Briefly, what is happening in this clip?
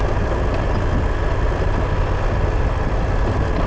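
BMW motorcycle engine running at a steady road speed on a gravel trail, with wind rushing over the microphone.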